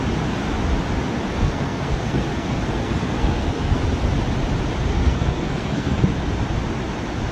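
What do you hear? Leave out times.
Small surf breaking and washing over the shallows at the water's edge, a steady rush of water, with wind buffeting the action camera's microphone in an uneven low rumble.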